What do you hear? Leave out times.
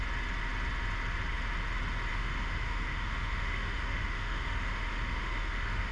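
Helicopter in steady flight, heard from inside the cabin: an even engine and rotor drone with a constant high whine.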